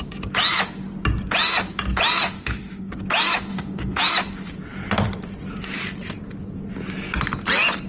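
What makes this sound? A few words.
cordless drill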